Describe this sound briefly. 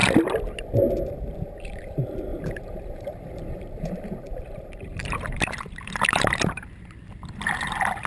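Sea water sloshing and gurgling around a camera held at the ocean surface. The sound goes dull and muffled while it is under, and there are sharp splashes a few times as it breaks through the surface.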